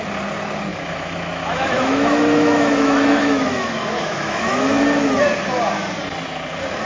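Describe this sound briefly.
Dieci telehandler's diesel engine revving up and down over and over as the machine works, with a couple of sharp knocks.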